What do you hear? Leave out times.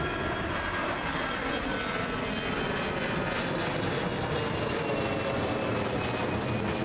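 Twin-engine jet airliner climbing out low overhead: loud, steady engine noise with a high whine that slowly falls in pitch as it passes and moves away.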